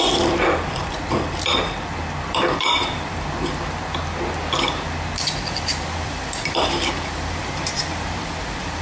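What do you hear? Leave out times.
Steel knife and fork clicking and scraping against a ceramic plate while slicing through a seared ribeye steak, in irregular short strokes.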